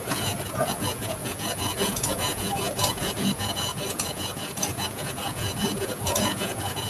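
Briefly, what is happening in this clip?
Plastic stylus scratching and rubbing across a graphics tablet, with many short sharp taps and clicks scattered through it.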